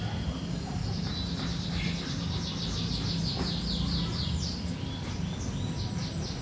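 A bird singing a fast trill of repeated high notes for about four seconds, followed by a few shorter chirps near the end, over a steady low background hum.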